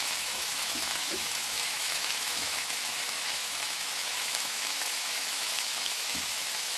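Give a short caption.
Chicken breast fillets sizzling steadily in a hot grill pan.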